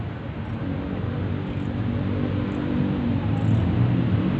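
A motor vehicle's engine hums over steady outdoor background noise, growing louder from about a second in toward the end.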